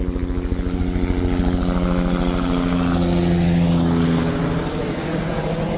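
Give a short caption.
Helicopter flying over.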